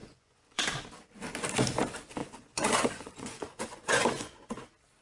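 Cardboard box being opened by hand: a steady ripping hiss of packing tape for the first half-second, then irregular scrapes, crinkles and sharp taps as the cardboard flaps are pulled open and handled.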